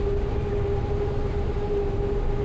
At the Narita Airport Terminal 2 - a repeated automatic female voice announcement at the moving staircase.
Voices of passing by passengers.
international city scapes - topographic field recordings and social ambiences
28 June 2011, ~18:00